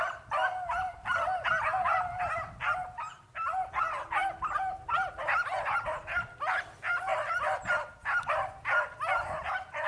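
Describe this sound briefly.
A pack of beagles baying in full cry on a rabbit's trail, many dogs yelping rapidly over one another.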